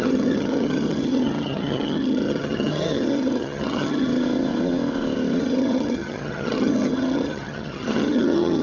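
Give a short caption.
Dirt bike engine being ridden hard, revving up and easing off over and over.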